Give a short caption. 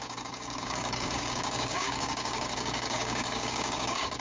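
Clockwork of a Gamewell Peerless fire alarm call box and Bliss Gamewell punch register running after the box's lever is pulled: the call box is sending its code, 424, to the register.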